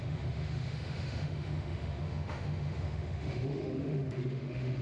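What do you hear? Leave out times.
Fox-body Ford Mustang V8 engines running with a steady low exhaust rumble, revving up a few times as the cars move around the lot.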